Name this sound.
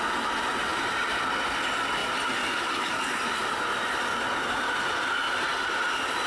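freight train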